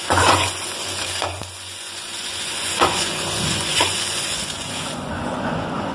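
A metal spoon stirring mashed potato in a metal kadai over the heat, with a steady sizzle of the frying tempering and a few sharp scrapes of the spoon against the pan. The sizzle drops away about five seconds in.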